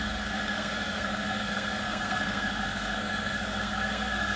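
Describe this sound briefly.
On-demand espresso grinder's motor running steadily, grinding coffee through its burrs into a portafilter basket, with an even hum and a steady whine.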